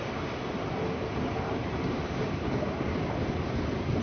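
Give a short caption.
Diesel-hauled cattle train's livestock wagons rolling past close by, steel wheels clattering steadily on the rails.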